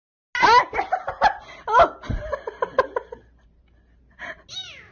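A person laughing in a run of short bursts for about three seconds, then after a pause a short meow near the end.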